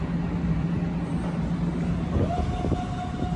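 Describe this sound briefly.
Metro-North electric commuter train at the platform, a steady low hum running under general noise.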